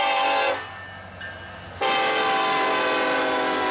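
Multi-note air horn of an approaching Norfolk Southern diesel locomotive on a loaded coal train, sounding as a crossing warning. One loud blast cuts off before a second in, and a long blast starts about two seconds in, several notes held together, over the low rumble of the train.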